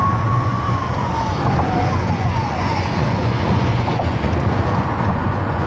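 Steady road and wind rumble of a 2022 Maruti Suzuki Brezza driving at highway speed. Over it, a thin whistling tone rises for about a second, then falls, and a few short falling chirps follow.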